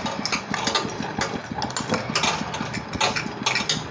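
Metal spoon and glass bowls clinking and tapping in a run of sharp, irregular clicks as flour and cornflour are mixed, over a steady low hum.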